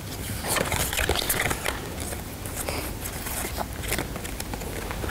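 A few faint clicks and soft snaps of playing cards being handled and laid down, mostly in the first two seconds; otherwise near silence.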